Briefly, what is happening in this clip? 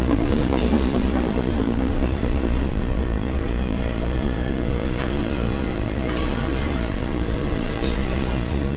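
Double-stack intermodal freight cars rolling past close by: a steady, loud rumble of steel wheels on rail, with a few sharp clicks from wheels crossing rail joints.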